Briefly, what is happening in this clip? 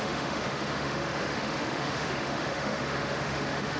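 Steady drone of a de Havilland Chipmunk's piston engine and propeller in cruising flight, heard from inside the cockpit, with air rushing past.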